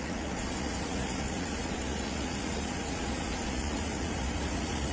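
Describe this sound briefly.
Heavy diesel machinery running steadily, a constant unchanging drone with a low steady hum.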